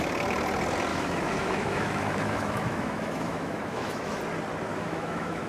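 A steady engine hum under a haze of open-air harbour noise.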